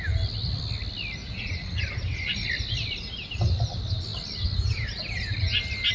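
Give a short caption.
Wild birds chirping in woodland: many short, sharp high calls over a steady high-pitched hum.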